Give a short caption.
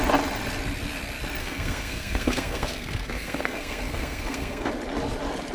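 Mountain bike riding along a dirt trail: wind rumbling on the microphone over tyre noise, with scattered clicks, knocks and rattles from the bike.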